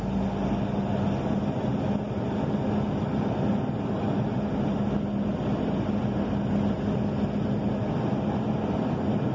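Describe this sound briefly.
Heavy truck's diesel engine and road noise heard from inside the cab while driving slowly.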